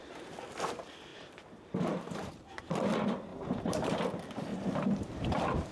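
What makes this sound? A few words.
footsteps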